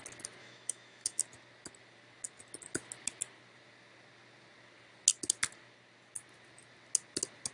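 Typing on a computer keyboard: irregular runs of light keystroke clicks, with a pause of about two seconds midway before a quick burst of keys.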